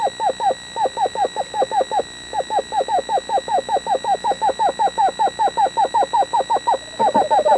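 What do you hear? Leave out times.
Screech owl trilling.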